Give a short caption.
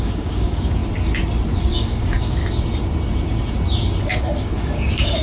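Cats crunching dry kibble: a quick, irregular run of crisp clicks over a steady low rumble.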